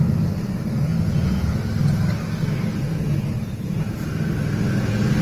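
Peeled boiled eggs sizzling faintly in hot oil in a pan over a gas burner, over a steady low rumble that is the loudest sound.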